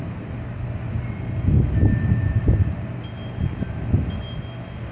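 Wind chimes ringing: a handful of scattered bright notes, the first about a second in, while a low rumble swells between about one and a half and three seconds in and again around four seconds.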